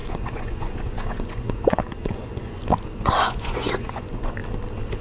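Close-miked eating sounds: soft chewing with a few sharp mouth and spoon clicks, and a short breathy hiss a little over three seconds in, from blowing on a hot spoonful.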